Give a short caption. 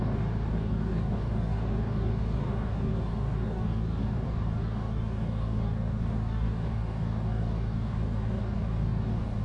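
Gyrocopter's piston engine running steadily on the ground while taxiing, an even hum with no change in pitch.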